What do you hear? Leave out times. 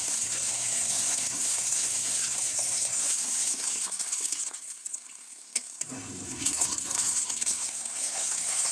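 Zeny portable washing machine running its wash cycle, the motor humming and water churning and sloshing in the tub.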